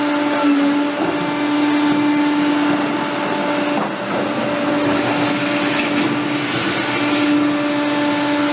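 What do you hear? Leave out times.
Pak-Mor rear-loading recycling truck with its hydraulics running, a steady hum over a continuous clatter. The cart tippers dump recycling carts into the hopper and the packer crushes the load.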